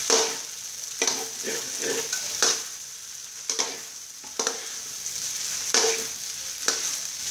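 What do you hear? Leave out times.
Glass noodles and vegetables sizzling in a hot metal wok while being stir-fried, with a metal spatula and tongs repeatedly scraping and clinking against the pan.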